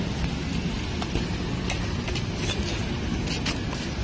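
Steady low rumbling noise on a handheld phone microphone while walking outdoors over paving, broken by scattered sharp clicks, the loudest about one and a half seconds in.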